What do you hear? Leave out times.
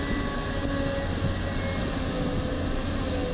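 Caterpillar 320D excavator's diesel engine and hydraulics running steadily under load while it loads laterite into a ten-wheel dump truck.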